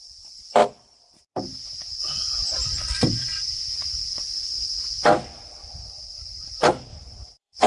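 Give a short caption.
Steady high trill of insects throughout.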